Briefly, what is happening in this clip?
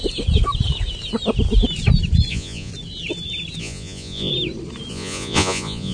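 Hens clucking close by over a constant chatter of quick high chirps, with scattered sharp knocks and scrapes as soil is pressed in around a seedling by hand.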